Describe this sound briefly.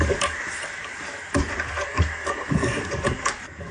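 Handling clatter from a motorized camera slider being lifted off its stand mount: a string of clicks and knocks.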